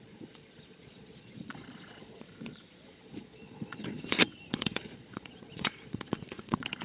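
A sand wedge striking a golf ball off the fairway turf: one sharp click a little past halfway, followed by a few fainter clicks. Birds chirp faintly in the background.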